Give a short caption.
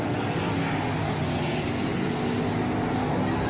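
A pack of dirt modified race cars' V8 engines running hard around a dirt oval. The engines are loud and continuous, with several pitches overlapping and rising and falling as cars accelerate off the turns and pass.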